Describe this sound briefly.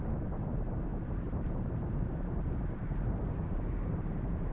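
Steady rushing wind buffeting the action camera's microphone while riding a road bike, a loud, even low-pitched rumble.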